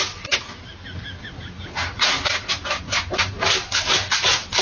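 A cat digging and scratching in a plastic litter box of green pellet litter, its paws raking and flinging the pellets. The scratches start sparse, then grow louder and quicker from about two seconds in, at about three or four a second.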